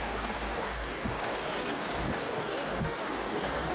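River water rushing and gurgling around an open canoe as it runs an easy riffle, with a few short splashes along the way.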